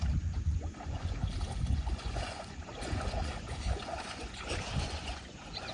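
Wind rumbling on the microphone in uneven gusts, with small waves lapping at the water's edge.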